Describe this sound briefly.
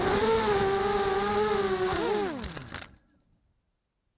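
Mini hexacopter's six Cobra 2204 2300kv brushless motors and propellers whining, the pitch wavering up and down with throttle, with air rushing over the onboard microphone.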